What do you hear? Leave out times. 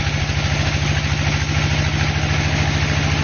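Sawmill band saw running steadily with its blade ripping lengthwise through a log: a loud, even low drone from the mill's drive under a constant hissing cutting noise.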